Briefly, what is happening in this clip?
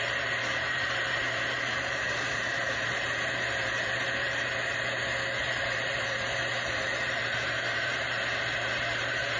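Handheld hair dryer running on its cool setting.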